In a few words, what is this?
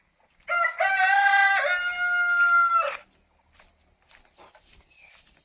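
rooster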